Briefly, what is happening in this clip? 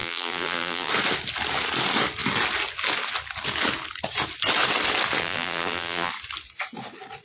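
A mail package's wrapping being torn open and handled.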